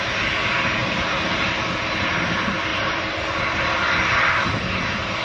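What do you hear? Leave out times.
Twin-engine jet airliner, a Boeing 767-300.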